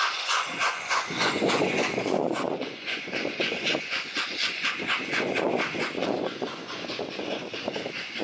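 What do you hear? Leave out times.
LNER Peppercorn A1 Pacific 60163 Tornado, a three-cylinder steam locomotive, pulling away from a station with its train: sharp exhaust beats that quicken steadily as it gathers speed.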